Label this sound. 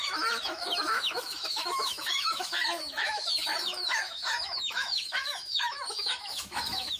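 chicken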